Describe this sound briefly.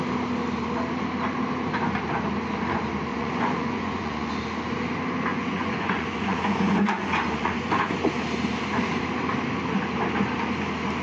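Hyundai 220-9S crawler excavator's diesel engine running steadily under working load as the arm and bucket move, with a few scattered knocks.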